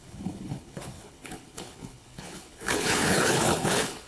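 Scissor blade slitting the packing tape on a cardboard box: a scraping, tearing rasp about three seconds in that lasts just over a second, after softer handling sounds.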